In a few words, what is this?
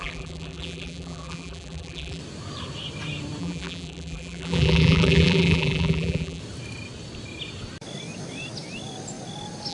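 tiger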